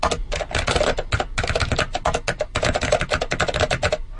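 Keys clicking rapidly and irregularly, as in typing, with a brief pause near the end.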